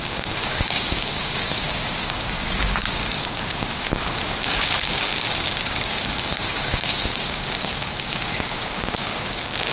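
Wood campfire crackling: a low steady hiss with scattered sharp pops every second or two, the loudest about four seconds in.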